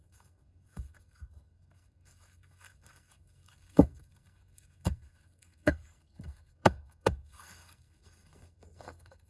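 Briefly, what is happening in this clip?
Stones knocking and clay being packed and scraped by gloved hands while a stone-and-clay fireplace wall is built.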